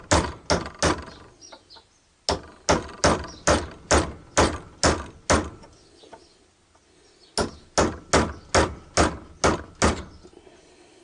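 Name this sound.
hammer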